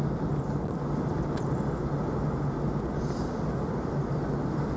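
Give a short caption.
A car's engine and tyre noise heard from inside the moving car, steady, with a constant low hum.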